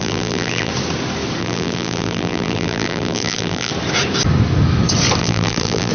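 Outdoor background with a steady low rumble that grows louder about halfway through, and scattered soft clicks and rustles from hands handling fish and vegetables in a steel bowl.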